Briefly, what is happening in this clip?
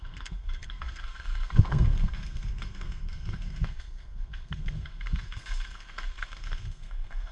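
Rapid rattling clicks of airsoft guns firing in bursts.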